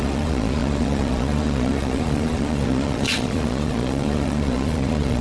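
Steady low mechanical hum of a running machine, with one short sharp click about three seconds in.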